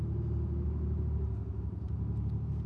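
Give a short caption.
City bus engine heard from inside the cabin, idling with a steady low rumble.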